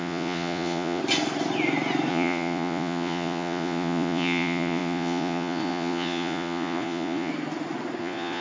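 Long-tailed macaques giving repeated short, high squeals, each one dropping quickly in pitch, scattered through with a cluster of them near the end. A sharp click comes about a second in, and a low steady hum runs underneath.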